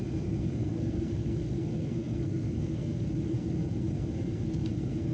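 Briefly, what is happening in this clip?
Steady low rumble of an airliner cabin in flight: engine and airflow noise heard from inside the plane.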